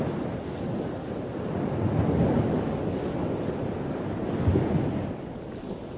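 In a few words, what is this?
wind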